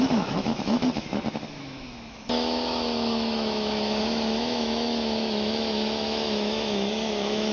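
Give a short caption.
Diesel pulling pickups under full load on a pull track: an engine held at high revs with a steady, slightly warbling note.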